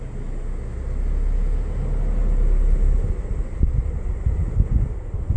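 Low rumble of wind buffeting the microphone, swelling in the middle, then giving way to irregular low thumps of handling noise as the camera is moved; it cuts off suddenly at the end.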